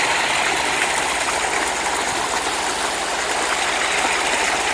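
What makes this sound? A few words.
water cascade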